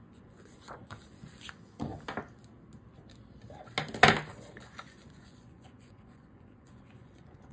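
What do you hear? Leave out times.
Hands scoring and folding a small piece of cardstock to form a narrow gusset: soft paper scrapes and rustles.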